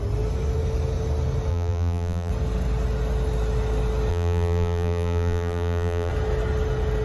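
Airport crash fire truck's engine running hard while it drives the truck and the water pump at the same time, with a steady whine that rises into place about half a second in and then holds, over the rushing of the bumper turret's water stream.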